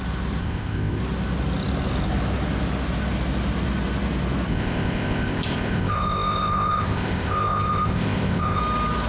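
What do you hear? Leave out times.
Road roller engines running with a steady low rumble while compacting fresh asphalt.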